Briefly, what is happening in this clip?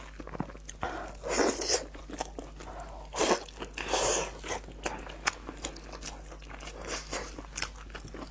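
Close-miked eating sounds: a person biting and chewing braised meat off the bone, an irregular run of short sharp bites and chews.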